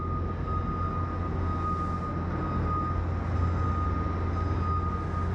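A machine running steadily: a low rumble with a continuous high-pitched whine over it.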